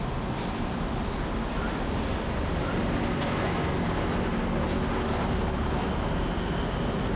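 Steady low rumble of street traffic, with a short high-pitched squeak near the end.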